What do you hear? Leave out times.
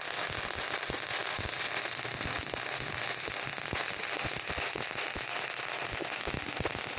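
Electric stick (electrode) arc welding: the arc gives a steady crackling hiss, with frequent sharp pops.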